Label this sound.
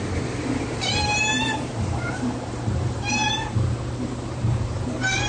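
cat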